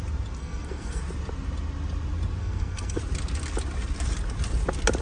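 Chevrolet Suburban 4x4 driving slowly on a rough dirt road, heard from inside the cabin: a steady low rumble from engine and tyres. Scattered light knocks and rattles come in over the second half.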